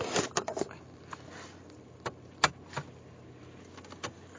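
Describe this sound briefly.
Scattered sharp clicks and rustling as a phone is handled and turned inside a car, over a steady low hum.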